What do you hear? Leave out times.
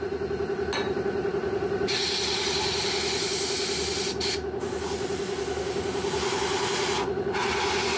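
Spray gun hissing in on-and-off bursts as paint is sprayed onto a car brake disc, over a steady hum.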